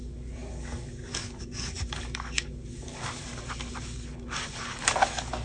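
Paper being handled and shifted: soft rustles and light scrapes, with a louder rustle about four and a half seconds in, over a steady low hum.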